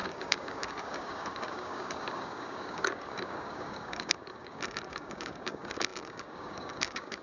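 A bicycle rolling over a concrete sidewalk, recorded from a bike-mounted camera: steady tyre and road noise with frequent sharp clicks and rattles, which come thicker in the last few seconds.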